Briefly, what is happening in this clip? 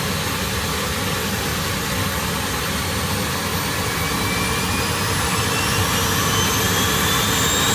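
ST6L-73 auxiliary power unit, a twin-shaft gas turbine derived from the Pratt & Whitney PT6, starting up.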